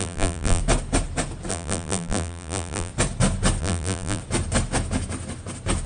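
Oil-paint-loaded brush tapping against a stretched canvas on an easel, dabbing in tree foliage: a steady run of soft taps, about five a second.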